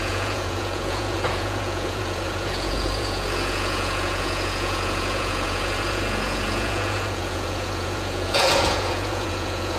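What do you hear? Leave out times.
John Deere 810E forwarder's diesel engine running steadily, with a hydraulic whine that rises and falls as its loader crane swings and works.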